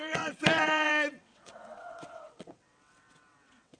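Several loud, drawn-out moo-like calls, the loudest about a second in, fading to weaker ones later. A few knocks on a wooden door fall between them.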